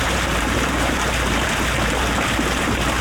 Märchenbrunnen (fairy tale fountain) at Von-der-Schulenburg-Park, Neukölln, Berlin
23 August 2012, ~20:00